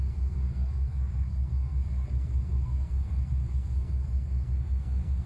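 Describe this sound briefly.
Loud low rumble of a motorboat under way at sea, throbbing with a quick, even pulse.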